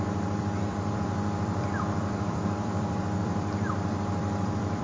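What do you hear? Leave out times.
Steady low mechanical hum at a constant pitch, with a few faint, scattered short chirps or ticks.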